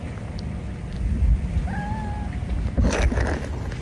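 A kitten mewing once, a short faint call about two seconds in, followed about a second later by a brief burst of rustling noise.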